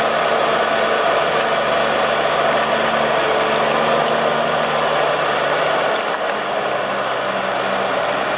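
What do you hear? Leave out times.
Valmet 840.3 forwarder's diesel engine running steadily under load while its hydraulic crane swings the grapple and loads logs.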